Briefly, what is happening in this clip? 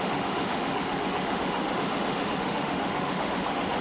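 Twin-turbocharged Subaru EJ20 flat-four engine idling steadily with the bonnet open.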